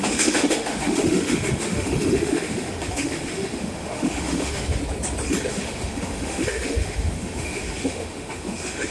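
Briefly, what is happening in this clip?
Freight train of tank cars, covered hoppers and boxcars rolling past close by: a steady rumble of steel wheels on rail, with wheels clicking over rail joints.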